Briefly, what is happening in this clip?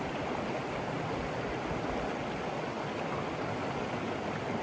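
Shallow rocky river rushing steadily over stones and riffles: an even, unbroken sound of running water.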